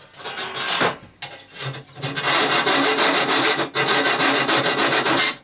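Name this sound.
metal cutting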